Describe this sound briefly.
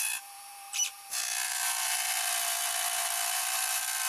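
Gear cutter in a belt-driven milling spindle cutting teeth in a gear blank on a 1936 Sloan and Chace lathe.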